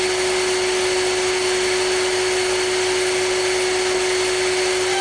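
Canister vacuum cleaner running steadily, a constant motor hum with a steady whine. Right at the end a sudden loud sound cuts in, its pitch falling steeply.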